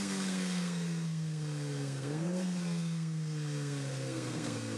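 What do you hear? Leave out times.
Audi TT Mk2 exhaust, its muffler deleted and replaced by a 12-inch glasspack resonator in 2.5-inch pipe, as the engine is free-revved while parked.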